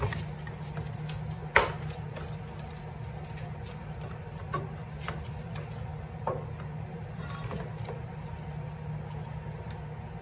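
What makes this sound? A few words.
aerosol spray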